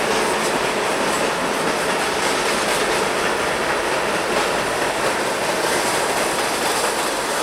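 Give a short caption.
Loaded tank cars of a Union Pacific freight train rolling across a steel girder bridge.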